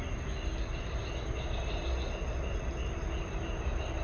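Insects calling continuously: a steady high-pitched shrilling with a chirping call that pulses about three times a second, over a low rumble.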